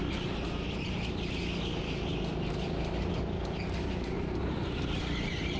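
Go-kart engine running steadily at speed, heard from the driver's seat, with a hiss of tyre and track noise over it.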